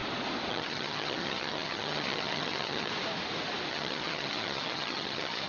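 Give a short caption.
Fast floodwater rushing and churning across a road, a loud steady rush.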